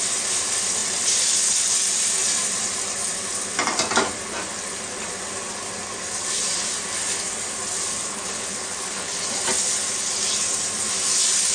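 Floured beef fillet sizzling as it browns in hot olive oil in a frying pan, the sizzle swelling and easing in waves. A brief knock about three and a half seconds in.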